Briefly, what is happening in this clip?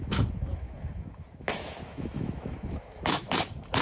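Gunfire on a three-gun match stage.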